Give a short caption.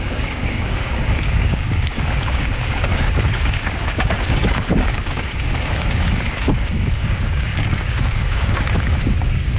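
Wind buffeting a handlebar- or helmet-mounted microphone as a mountain bike rolls over dirt trail, a steady heavy rumble with scattered knocks and rattles from the bike on rough ground.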